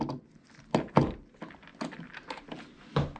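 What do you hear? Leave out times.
Ratcheting screwdriver turning a light switch's mounting screw into the electrical box: scattered clicks and light knocks at an uneven pace.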